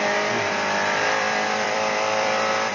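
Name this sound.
car engine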